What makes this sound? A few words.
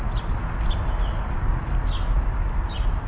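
songbird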